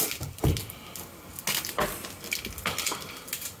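Painted wooden plank doors of a brick outbuilding being handled: a handful of short, sharp knocks and clicks as one door is pulled shut by its handle and the latch of the next is worked open. The two loudest come in the first second.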